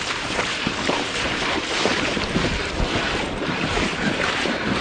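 Flowing river water: a steady rush of moving current.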